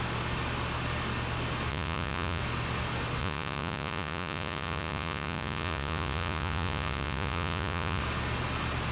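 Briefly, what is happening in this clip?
A compressor running steadily: a constant drone with a strong low hum.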